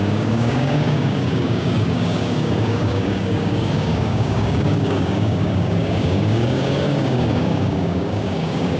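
Several demolition derby cars' engines running and revving together, their pitches rising and falling and overlapping as the cars drive at each other in the arena.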